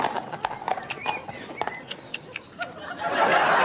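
Studio audience laughter dying away, a stretch of scattered light clicks and knocks, then the laughter swelling again about three seconds in.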